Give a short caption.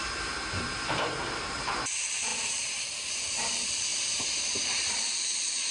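Steam locomotives hissing steam.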